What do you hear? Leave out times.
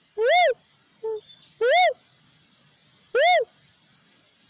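Cuckoo-dove (uncal) calling, a recorded lure call.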